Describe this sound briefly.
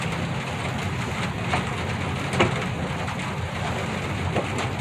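Steady rain falling on a wooden chicken coop, heard from inside, with a few sharp clicks from a lighter and glass pipe being handled.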